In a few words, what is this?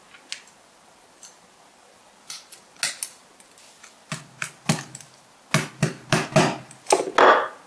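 hammer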